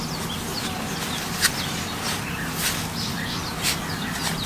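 Small birds chirping in the background, with a few sharp clicks, the loudest about one and a half seconds in, over a steady low hum.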